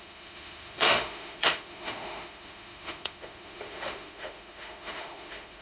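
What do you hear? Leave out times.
Irregular metal clinks and knocks from small steel parts and a collet nut being handled and set down at a metal lathe's chuck while the lathe is stopped.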